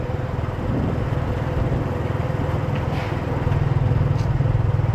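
Motorbike engine running steadily as it rides along, a low pulsing rumble that grows a little louder in the second half.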